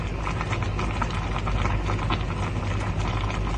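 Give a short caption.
Meat and vegetables bubbling and sizzling in broth in a wide pan: a steady dense crackle over a low hum.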